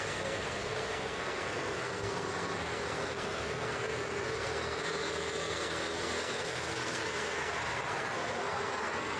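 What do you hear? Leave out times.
Vehicle noise.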